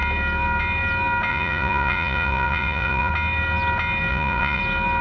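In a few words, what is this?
crossing bell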